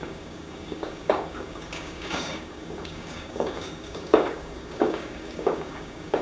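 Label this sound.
door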